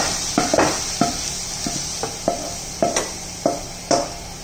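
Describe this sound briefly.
Wooden spoon scraping and knocking against a frying pan as cooked mushrooms and onions are spooned out. There are a dozen or so irregular knocks, some ringing briefly, over a faint sizzle from the pan.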